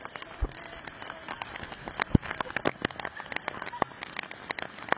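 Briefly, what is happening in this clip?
Water drops pattering like rain, a dense irregular spatter of sharp clicks over a steady hiss.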